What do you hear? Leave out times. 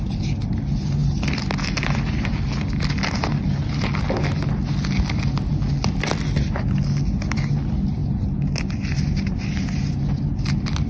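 Dyed, reformed gym chalk being crushed and crumbled between the fingers: irregular dry crunches and snaps, with soft crumbling between them.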